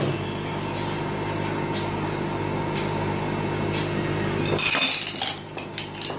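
Steady background hum, with one loud clatter of kitchenware about four and a half seconds in, followed by a few faint clicks.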